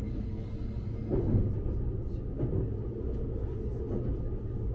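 Steady low rumble of the E261-series Saphir Odoriko express train running, heard from inside the carriage, with a brief swell about one and a half seconds in.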